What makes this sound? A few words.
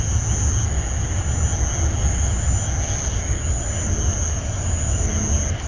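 insects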